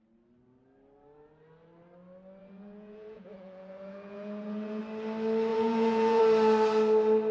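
A car engine accelerating and growing steadily louder, its pitch climbing, with a brief dip in pitch about three and a half seconds in; it is loudest near the end, then fades out.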